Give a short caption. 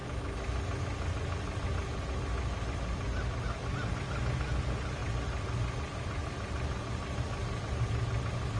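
2007 Kia Optima's engine idling steadily, with a faint steady whine above the low running sound.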